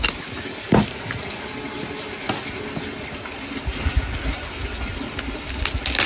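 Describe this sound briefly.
Raw meat being cut and torn from a split bison head: wet, sticky squelching of flesh pulled apart by hand, with sharp clicks and knocks of the knife against bone and the wooden block.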